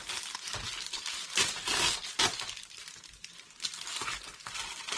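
Plastic Amazon Prime mailer crinkling and rustling as it is pulled and torn open at the top: a string of irregular crackles, loudest about two seconds in.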